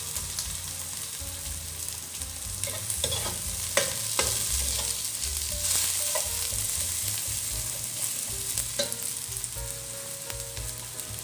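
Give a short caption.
Minced garlic and sliced onions sizzling steadily in hot oil in a nonstick pan as they fry toward golden brown, with a metal spatula scraping and knocking against the pan a few times.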